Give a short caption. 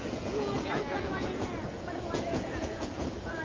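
Kangra Valley Railway narrow-gauge train running along the track, a steady rumble of wheels on rails heard from inside the coach at an open window.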